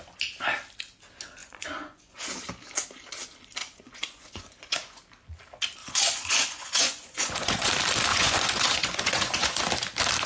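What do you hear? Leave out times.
Eating by hand: chewing and lip smacks with fingers scraping rice on a plate, in a run of small clicks.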